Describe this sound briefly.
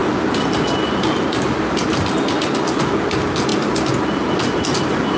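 Scattered, irregular light clicks and taps over a steady background hum.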